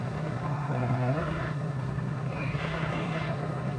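Cows mooing twice, about a second in and again about three seconds in, over the steady low hum of a tractor engine.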